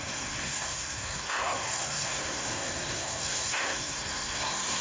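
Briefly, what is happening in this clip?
Px29 narrow-gauge steam locomotive working slowly.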